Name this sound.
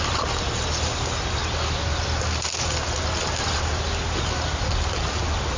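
snapping branches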